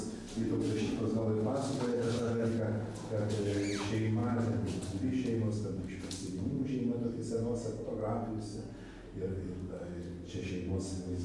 Lithuania, Dusetos, in the art gallery
A. Stauskas speaks about artist S. Sauka